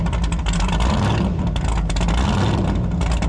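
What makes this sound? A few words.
boat engine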